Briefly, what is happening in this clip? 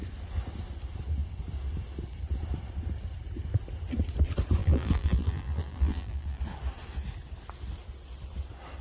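Hoofbeats of a herd of horses running on grass pasture.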